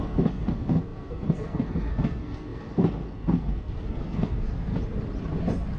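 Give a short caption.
Diesel-hauled passenger train running along the line, wheels clattering over the rail joints with a steady rumble.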